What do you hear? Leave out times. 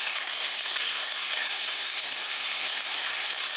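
Stick welding (shielded metal arc) arc sizzling steadily as a flux-coated electrode burns along a weld bead, a continuous high hiss with no breaks.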